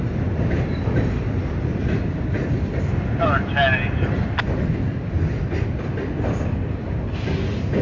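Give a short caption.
A freight train's boxcars rolling across a steel truss railway bridge: a steady low rumble with occasional sharp clicks from the wheels.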